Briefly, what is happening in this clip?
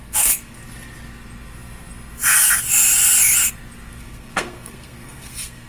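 Aerosol can spraying through a thin straw into a freshly tapped bolt hole in an aluminum cylinder head: three quick short hisses.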